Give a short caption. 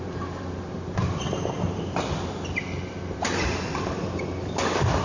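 Badminton rally in a large echoing hall.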